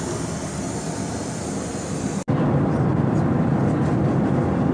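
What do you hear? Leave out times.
Boeing 737 MAX 8 cabin noise in flight, a steady low roar.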